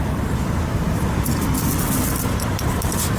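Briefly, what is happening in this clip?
Light rustling and crackling of dry grass as a cat pounces and paws at it, over a steady low background rumble.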